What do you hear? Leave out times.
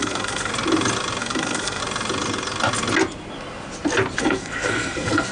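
Small milling machine's spindle motor running steadily as the tap in its chuck backs out of a freshly tapped hole.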